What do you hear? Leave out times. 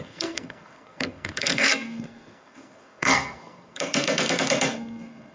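Scattered metallic clicks, scrapes and clinks from pliers and a coil spring on its guide rod being worked into a steel Stgw. 57 trigger housing.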